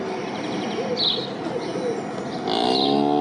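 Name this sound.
cow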